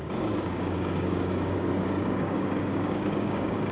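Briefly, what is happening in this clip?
Car interior while driving: a steady engine hum under tyre and road noise. The sound changes abruptly several times, getting louder or quieter.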